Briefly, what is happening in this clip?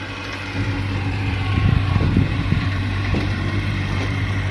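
Steady low engine hum.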